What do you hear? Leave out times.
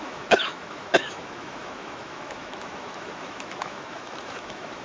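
Clear mountain stream running over a rock ledge into a pool, a steady rush of water.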